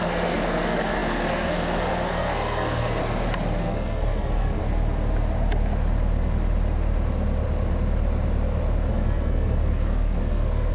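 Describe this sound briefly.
Fuel-injected Pontiac 151 cu in (2.5-litre) Iron Duke four-cylinder idling steadily, with no revving.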